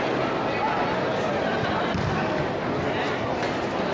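Background chatter of a crowd of onlookers, with two sharp thuds about two seconds apart; the second is deeper and louder.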